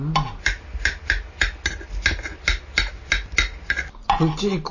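Kitchen knife chopping Korean squash into thick chunks on a wooden cutting board: a run of about a dozen sharp knocks of the blade on the board, about three a second.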